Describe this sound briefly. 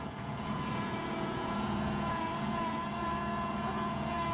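Case 1830 skid steer loader running and driving.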